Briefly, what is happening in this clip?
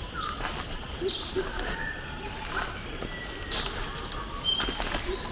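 Forest birdsong.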